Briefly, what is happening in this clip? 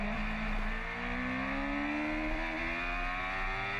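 BMW sport bike's engine heard from onboard at track speed, with wind rush over it.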